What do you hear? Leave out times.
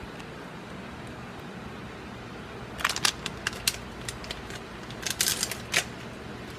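Scattered light clicks, taps and crinkles in short clusters, the handling noise of things being moved about on a kitchen counter, over a steady low room hum.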